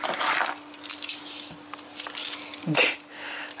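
A plastic torch is pulled out of its strap in a zip-up tool case and handled, giving a few light clicks and knocks, most of them in the first second and another near the end. A faint steady hum sits under it.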